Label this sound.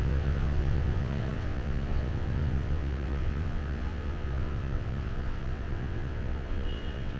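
traffic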